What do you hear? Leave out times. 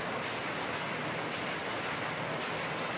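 A steady, even hiss at one unchanging level throughout, with no distinct strokes, tones or rhythm.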